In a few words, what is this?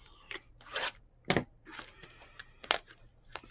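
plastic wrap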